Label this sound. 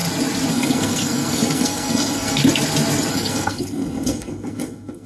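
water tap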